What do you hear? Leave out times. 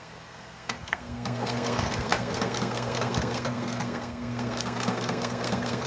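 Domestic electric sewing machine stitching through cotton fabric.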